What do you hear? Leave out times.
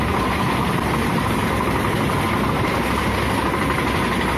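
Tracked tractor's diesel engine running steadily, with a constant drone.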